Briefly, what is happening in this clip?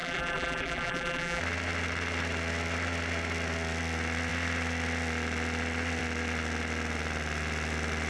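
A Tamiya radio-controlled buggy's motor and drivetrain whining, the pitch rising and falling as the throttle changes.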